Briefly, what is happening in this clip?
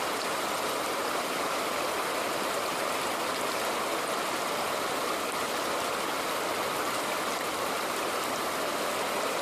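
Shallow river water rushing and riffling over rounded boulders, a steady, even sound.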